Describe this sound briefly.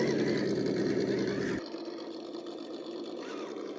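RC scale crawler truck running through shallow water over rocks.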